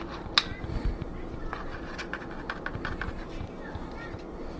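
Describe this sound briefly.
Light, irregular clicks and taps of a plastic-capped ground cinnamon jar being handled over a glass mixing bowl.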